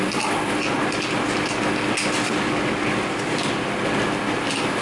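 Small screwdriver driving screws into a servo's plastic case, giving scattered light clicks and ticks, over a steady background hiss and hum.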